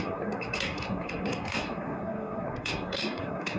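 A cutter blade scraping the metal terminal tabs of a new rechargeable battery, a handful of short, quiet scraping strokes at irregular intervals, cleaning a glue-like coating off the tabs.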